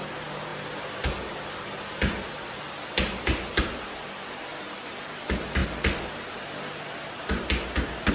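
Gloved punches thudding into a hanging heavy punching bag, about a dozen sharp hits in small combinations: two single blows, then quick runs of three, three and four. A steady low hum sits underneath.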